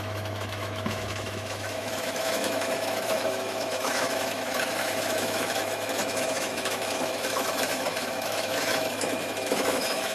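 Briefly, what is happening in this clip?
Twin-shaft shredder running with a steady motor whine as its cutters grind up Kinetic Sand.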